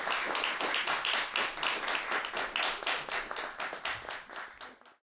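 Audience applauding: many hands clapping densely and unevenly. The applause fades a little toward the end, then cuts off abruptly about five seconds in.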